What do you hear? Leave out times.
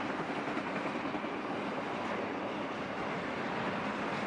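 Autorack freight cars rolling past on steel wheels over the rails, a loud, steady rolling noise that does not change in level.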